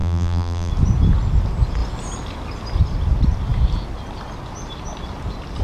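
Outdoor garden ambience: a low, gusty rumble of wind on the microphone, with many short, faint chirps of small birds in the background.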